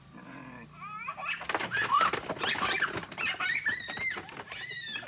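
Goats bleating in high, quavering cries, about three and a half seconds in and again near the end, after a stretch of knocking and clatter in the middle.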